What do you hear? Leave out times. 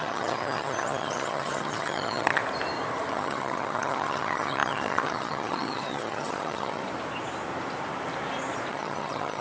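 Small birds chirping faintly now and then, short sweeping calls, over a steady background hiss, with a few light knocks.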